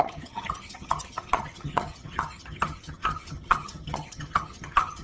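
A dog chewing and smacking its mouth, a regular wet smack a little over twice a second.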